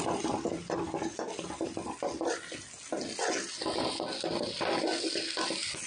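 Metal spatula scraping and tapping against an aluminium kadai in quick, irregular strokes while scrambling eggs in hot oil. The frying eggs sizzle, and the sizzle grows stronger about halfway through.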